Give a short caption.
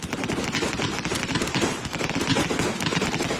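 Fireworks display.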